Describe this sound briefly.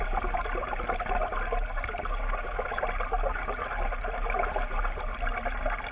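Swimming-pool water heard from underwater: a continuous rushing, bubbling noise from swimmers' kicks and strokes over a steady low hum.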